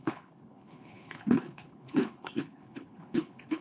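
A bite into a crisp ginger-and-brown-sugar parkin biscuit, with a sharp crunch, followed by close-up chewing that crunches two or three times a second.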